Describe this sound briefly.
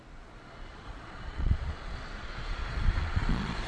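A motor vehicle running, with gusts of wind buffeting the microphone.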